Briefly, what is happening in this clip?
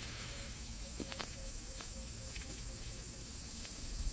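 A steady, high-pitched insect chorus shrilling without a break, with a few faint clicks.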